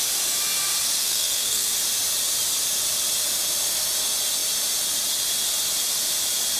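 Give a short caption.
Lynx EA bandsaw mill sawing through a log, with its debarker running ahead of the band blade. The noise is a loud, steady hiss.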